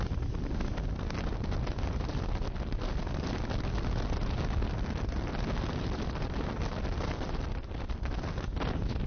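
Wind buffeting the microphone over the steady rush of seawater churning along the side of a boat at sea.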